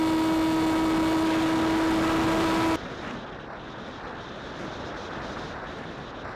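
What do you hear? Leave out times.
Wind rushing over an on-board camera on an electric RC plane.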